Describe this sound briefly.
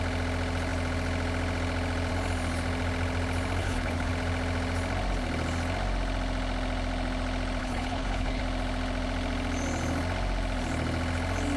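Takeuchi TB235-2 mini excavator's engine running steadily as the arm and hydraulic thumb work a tree stump.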